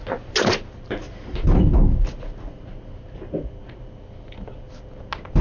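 A door bangs shut, with a sharp knock about half a second in and a heavy thud about one and a half seconds in. Another thump comes near the end.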